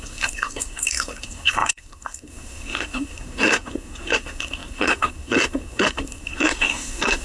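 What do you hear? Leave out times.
Close-miked eating. Noodles are slurped in three long pulls.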